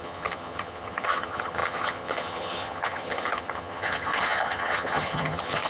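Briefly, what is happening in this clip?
Fishing lures and their plastic blister packs being handled.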